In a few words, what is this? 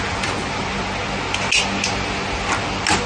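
handling clicks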